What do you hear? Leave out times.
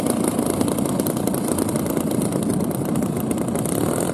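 Radio-controlled aerobatic model airplane's engine and propeller.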